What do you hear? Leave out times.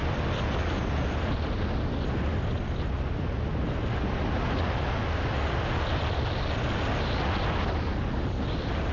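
Dirt bike engine running steadily under way, with wind noise on the microphone and tyre noise from the gravel road.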